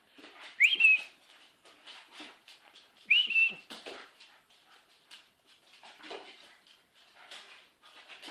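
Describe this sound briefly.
A dog whimpering while it scrabbles and jumps, its claws clicking and skidding on a wooden floor.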